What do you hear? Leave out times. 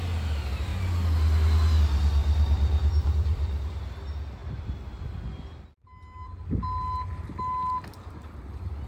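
Rear-loader garbage truck on a Ford Super Duty chassis.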